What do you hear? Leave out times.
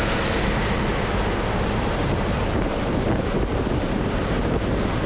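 Motorcycle engine running on the move, with heavy wind noise on the microphone.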